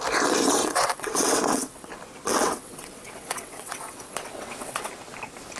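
Noodles slurped into the mouth in three hissy sucks over the first three seconds, then quiet chewing with small mouth clicks.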